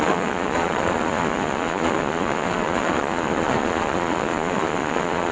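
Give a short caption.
Fast mountain stream rushing over rocks.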